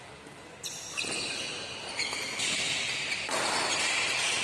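Badminton doubles rally in a large, echoing hall: sharp racket hits on the shuttlecock about a second in, then the court gets louder and noisier through the second half.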